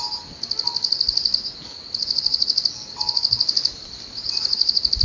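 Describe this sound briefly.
Insects trilling, faint.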